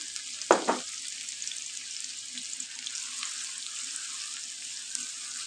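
Chopped onions sizzling and crackling in hot ghee in a wok as a wooden spatula stirs them. There is one short knock about a second in.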